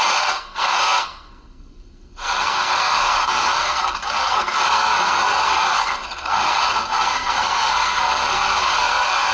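Steepletone retro-style radio's loudspeaker giving out static hiss with no station: it cuts in and out in short bursts at first, drops out for about a second, then comes back as a steady hiss. The repaired set is powered and playing.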